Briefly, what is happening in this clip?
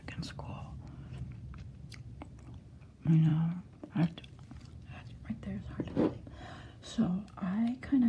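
A person chewing gum close to the microphone: irregular wet smacks and clicks of the mouth.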